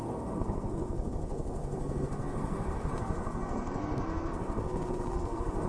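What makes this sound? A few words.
noise music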